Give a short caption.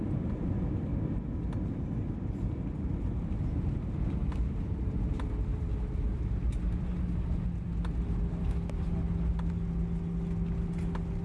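Cabin noise of an Airbus A319 on its landing roll: a loud rumble of engines and wheels on the runway as the jet slows.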